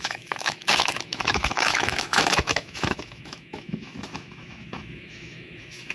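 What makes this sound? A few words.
foil wrapper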